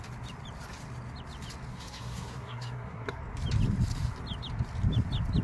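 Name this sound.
chicken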